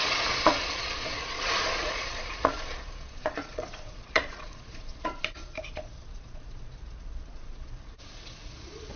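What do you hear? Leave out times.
Tamarind water hitting a hot oil tempering of shallots, peanuts and chillies in a pan.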